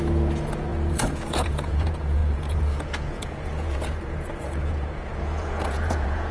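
Plastic retaining clip of a car's interior light being pressed and popped loose: one sharp click about a second in, with a few lighter clicks and taps around it, over a steady low hum.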